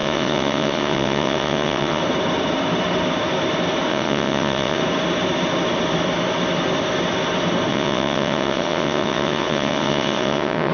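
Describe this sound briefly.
Axelson engine lathe running steadily with its spindle spinning a large workpiece: a constant machine hum with several steady whining tones.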